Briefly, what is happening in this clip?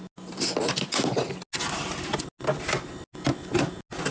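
Glass and plastic food containers and packaging being handled on a counter: a fast, irregular string of taps, clicks, knocks and rustles.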